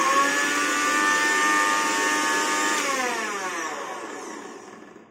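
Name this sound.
mixer grinder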